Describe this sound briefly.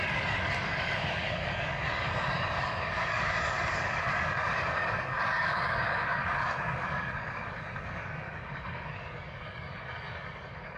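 Empty coal hopper cars of a freight train rolling past, a steady noise of steel wheels on the rails.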